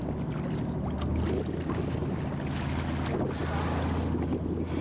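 Boat engine running with a steady low hum, mixed with wind on the microphone and the wash of open-sea water.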